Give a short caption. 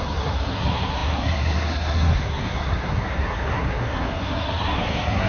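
Road traffic: a steady rumble of idling and passing vehicles.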